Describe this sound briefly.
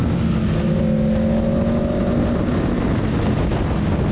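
2023 Triumph Street Triple 765 RS's three-cylinder engine at speed, its note rising and falling again and again under a steady rush of wind over the microphone.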